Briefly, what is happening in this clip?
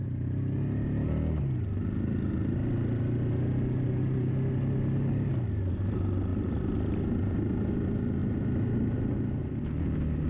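Single-cylinder dual-sport motorcycle engine heard from the bike itself while riding.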